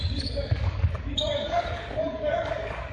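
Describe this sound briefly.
A basketball bouncing on a hardwood gym floor, with sharp sneaker squeaks, echoing in a large gym.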